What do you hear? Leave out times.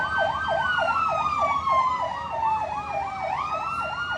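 Fire engine sirens sounding as the trucks pass: a fast yelping warble alternates with long wails that rise and fall.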